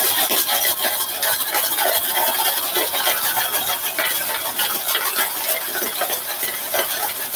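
A boar-bristle shaving brush swirled quickly in a lather bowl, building shaving soap into lather: a continuous wet, bristly scrubbing peppered with fine crackles.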